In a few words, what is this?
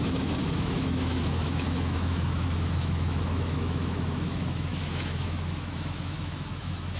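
engine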